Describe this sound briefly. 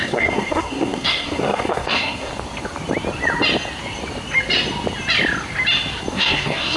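Birds chirping and calling almost without pause: many short, high calls, several with a quick downward sweep.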